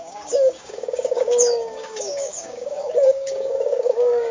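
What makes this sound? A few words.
dove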